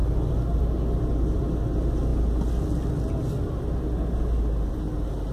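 A steady low rumble with an even haze of background noise and no distinct events, easing slightly near the end.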